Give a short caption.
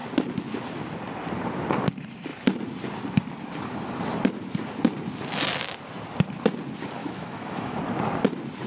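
Firework battery (cake) firing a volley.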